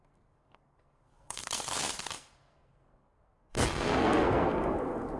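Titanblitz 3 Crackling firecracker: a dense crackling about one and a half seconds in, lasting under a second, then a very loud single bang near the end whose echo rumbles and fades away slowly.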